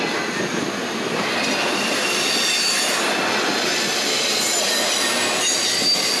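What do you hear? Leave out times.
Intermodal freight train's trailer flatcars and double-stack container well cars rolling past close by: steady rumble of steel wheels on rail, with high thin wheel squeal and a few short knocks.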